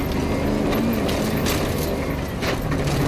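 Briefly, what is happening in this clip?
An off-road rally car's engine heard from on board, its pitch climbing under throttle and dropping back again and again as it changes gear. Constant rattles and knocks from the car bouncing over rough ground run underneath.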